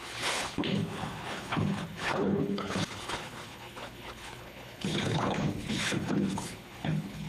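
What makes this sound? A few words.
power tools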